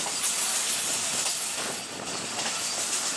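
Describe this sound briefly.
Passenger train running along the track, heard from inside a coach at an open window: a steady loud rush of wheel and track noise.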